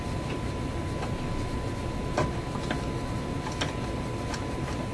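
A screwdriver tip clicks and taps irregularly against the vintage tube radio as it is worked into the slot of the oscillator trimmer capacitor. The loudest tap comes about two and a half seconds in. Under it runs a steady faint high tone with a low hum and hiss from the radio during alignment.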